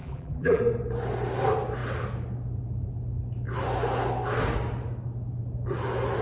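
A man breathing hard through a set of seated dumbbell shoulder presses: about four forceful, gasping exhales, the first with a short grunt about half a second in. A steady low hum runs underneath and cuts off near the end.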